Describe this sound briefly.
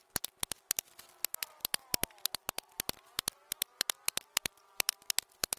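A wooden mallet tapping a chisel into the soft top of a palm trunk.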